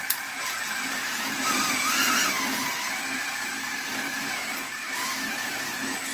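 RGT Bowler 1/10 RC crawler's electric motor and geartrain whining as it drives on a steep ramp. The pitch rises and falls about two seconds in. A few sharp clicks come at the very start.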